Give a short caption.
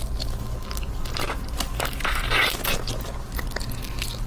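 Eating raw drunken shrimp: shells crackling as fingers peel them, with biting and chewing of the shrimp. It comes as a dense, continuous run of small crunches and clicks.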